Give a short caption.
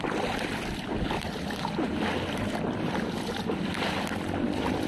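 Floodwater sloshing and splashing in irregular bursts as someone wades along a flooded road, with wind buffeting the microphone.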